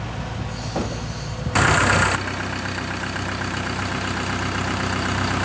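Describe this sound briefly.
Caterpillar M315D wheeled excavator's turbocharged diesel engine running steadily at idle, heard close up at the open engine bay.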